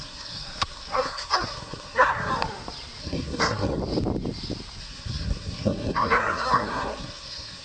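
Dogs barking and yipping, about five short calls that drop in pitch, the longest a drawn-out one near the end, with a low rumble between them.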